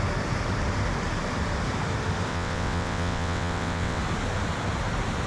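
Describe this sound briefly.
Creek waterfall: white water pouring down over rock ledges in a steady, loud rush of water close by.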